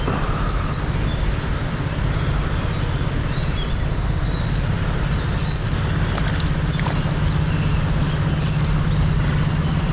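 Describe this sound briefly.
Fishing reel's drag, set too loose, slipping and clicking steadily as line pays out while a hooked brown trout is played.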